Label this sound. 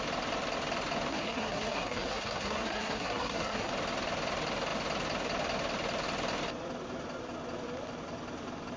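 bus engine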